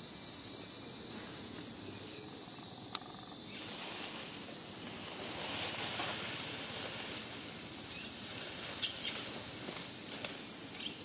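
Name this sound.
insects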